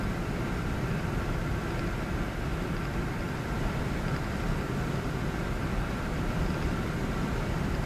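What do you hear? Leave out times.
Car driving steadily along a paved highway: an even low rumble of tyres and engine, with a faint steady high hum over it.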